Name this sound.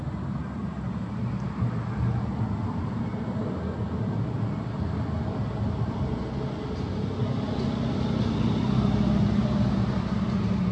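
background noise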